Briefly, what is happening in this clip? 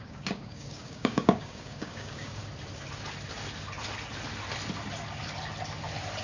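A few sharp metallic clicks and knocks as the brass piston pump of an engine sprayer is taken apart.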